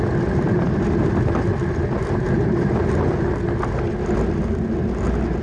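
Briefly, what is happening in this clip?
Steady rush of wind with the rolling hum of a track bicycle at race speed, running on without a break.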